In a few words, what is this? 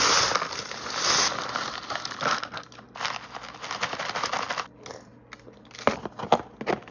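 granola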